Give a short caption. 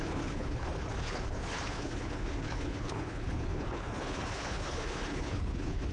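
Small tugboat under way: its engine drones steadily under the rush and splash of water along the hull and wake. Wind buffets the microphone now and then.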